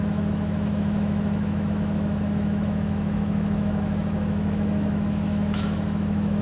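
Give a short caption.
A steady, unchanging low machine hum.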